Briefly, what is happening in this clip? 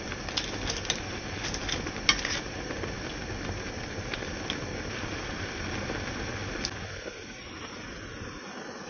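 Food sizzling in a frying pan while utensils stir and clink against the pan and dishes.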